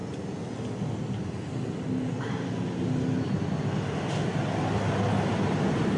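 Steady low engine rumble of a motor vehicle that grows gradually louder, rising more sharply near the end.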